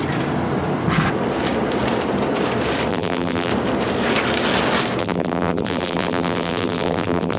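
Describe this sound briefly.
Laminar flow hood blower running with a steady whoosh and low hum, with a few sharp clicks from handling the bagged tins and the heat sealer.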